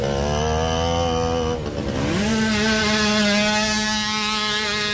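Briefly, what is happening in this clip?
Small engines of youth micro ATVs revving up and easing off as several quads pass one after another, the pitch rising and falling again and again.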